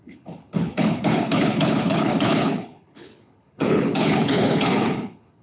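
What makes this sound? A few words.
hammer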